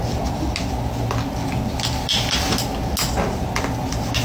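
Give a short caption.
Clamp-style curling iron handled while hair is wound on it: scattered light metallic clicks of the spring clamp opening and closing.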